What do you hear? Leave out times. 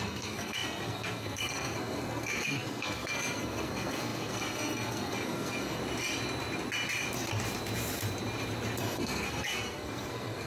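Wine bottle labeling machine running.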